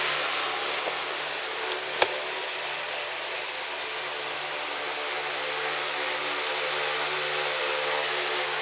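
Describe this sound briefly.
A small motor running with a steady whir and a low hum. A few light clicks come through.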